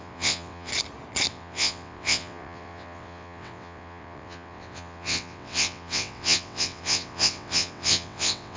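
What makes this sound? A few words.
ratchet screwdriver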